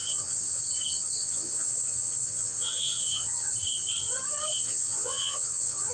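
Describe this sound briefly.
Insects chirring in a steady high drone.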